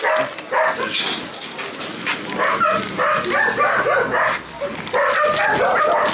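Many dogs barking, yipping and whining over one another, excited at being handed food.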